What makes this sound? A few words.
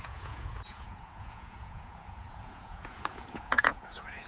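whispering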